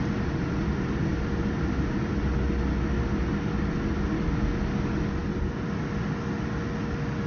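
Steady cabin noise of a Boeing 787-9 taxiing after landing: a low rumble and an even rush of engine and cabin air, with a faint steady hum-tone under it.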